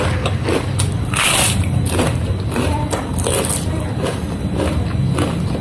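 Crunching of a freshly fried kerupuk cracker being bitten and chewed, a run of small crackles with two louder crunches about a second and a half and three and a half seconds in.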